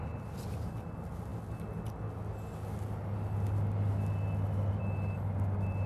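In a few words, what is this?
backup alarm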